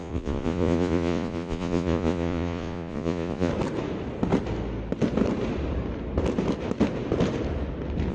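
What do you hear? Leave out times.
Fireworks going off without a break: a dense, irregular run of bangs and crackles, with people's voices underneath.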